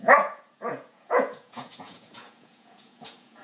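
Basset hound barking three times in play, short loud barks in quick succession, the first the loudest.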